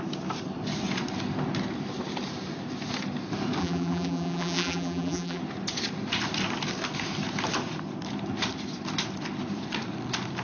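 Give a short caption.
Indistinct low murmured talk and a steady low room rumble, with scattered clicks and rustles of papers being handled.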